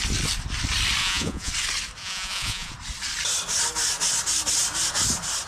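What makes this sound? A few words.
concrete scraping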